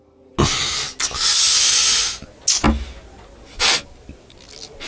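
A man breathing heavily and sniffing back tears, starting about half a second in: two long, loud breaths, then several short, sharp sniffs that grow fainter.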